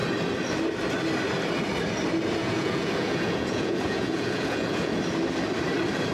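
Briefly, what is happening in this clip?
CSX freight train of hopper and tank cars rolling past at close range: a loud, steady rolling of steel wheels on the rails.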